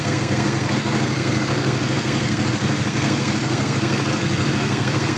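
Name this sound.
motorcycle engine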